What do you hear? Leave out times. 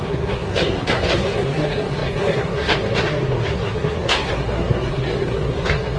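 Steady low machinery hum with irregular sharp clacks of footsteps on the cruise ship's metal gangway steps.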